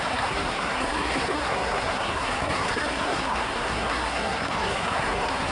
TaoMi River, 桃米里 Nantou County - Next to the stream
Bird calls, Stream sound
Zoom H2n MS+XY
Nantou County, Puli Township, 桃米巷29號, 30 April